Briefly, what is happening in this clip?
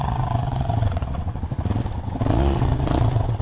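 Sport quad engine idling and pulling along at low speed, a steady low thrum.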